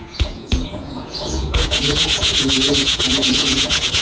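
A few light knocks, then from near two seconds in a fast, even rasping scrape of about ten strokes a second, as of something being sawed or rubbed back and forth.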